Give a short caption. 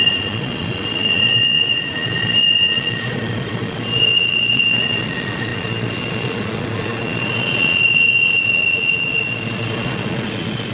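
Double-stack container train rolling past on a sharp curve, with the low rumble of the cars under high, steady wheel squeal that comes and goes in several tones: steel wheel flanges grinding against the rail through the curve.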